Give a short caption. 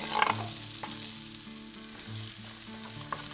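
Diced zucchini sizzling as they hit a frying pan of hot olive oil and garlic.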